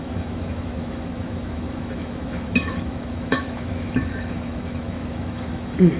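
Metal fork tapping and scraping on a glass plate, with a few sharp clinks about a second apart, over a steady low hum. Near the end comes a louder clink together with a brief low sound.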